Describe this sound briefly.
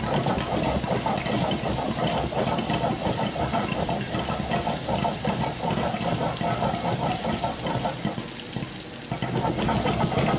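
Popcorn kernels popping and sizzling in hot coconut oil inside a lidded pan, while the pan is shaken back and forth over the gas burner.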